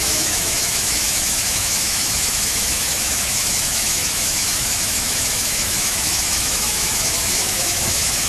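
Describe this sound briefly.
Steady background hiss with a low rumble underneath, unchanging throughout.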